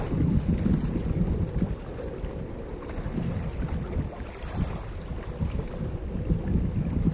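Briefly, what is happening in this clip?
Small sea waves lapping and washing over a rocky shoreline, with wind rumbling on the microphone in uneven gusts.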